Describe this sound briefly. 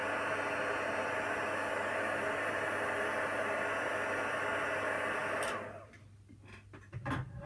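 Handheld craft heat tool blowing steadily to dry water-based shimmer ink on vellum.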